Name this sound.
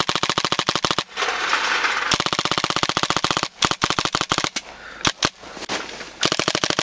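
paintball marker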